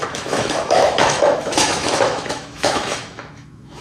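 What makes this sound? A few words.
drawer rummaging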